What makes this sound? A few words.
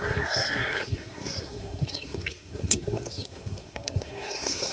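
sheep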